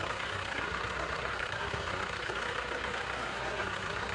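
A motor running steadily with a low, even chugging rattle that starts abruptly and holds at a constant speed.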